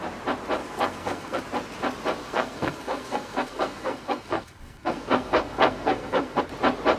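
Steam-locomotive chuffing: a steady run of rhythmic exhaust beats, about three to four a second. It breaks off briefly about four and a half seconds in and then resumes louder.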